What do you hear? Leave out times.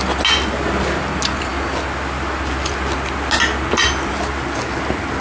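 A few sharp clinks of a metal spoon on the dishes.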